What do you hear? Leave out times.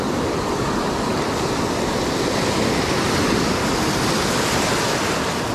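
Ocean surf breaking and whitewater washing in, a steady, dense rush. The hiss rises each time a wave washes through, a few times over.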